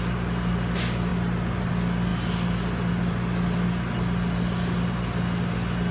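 Steady low mechanical hum of a running machine in the room, with a few faint soft clicks of someone chewing bony duck feet.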